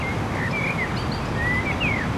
P@ysage Sonore La Rochelle .
4 x DPA 4022 dans 2 x CINELA COSI & rycote ORTF . Mix 2000 AETA . edirol R4pro